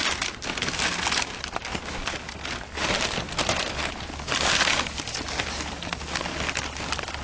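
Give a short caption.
Plastic sheeting crinkling and rustling under a collie in labour as she shifts and nests in a whelping pool, coming in several loud bursts with quieter spells and scattered small crackles between.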